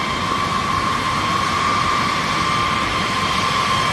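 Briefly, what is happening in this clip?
B-52H Stratofortress's Pratt & Whitney TF33 turbofan engines running at taxi power: a steady high whine over a broad rush.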